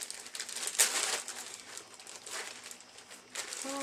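Clear plastic bag crinkling and rustling in irregular bursts as a new laptop is opened and slid out of it.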